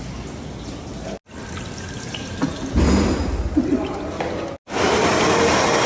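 Water running from automatic sensor taps into a washroom basin and over a child's hands, heard in short cuts. About four and a half seconds in, a louder steady rushing noise with a faint hum takes over.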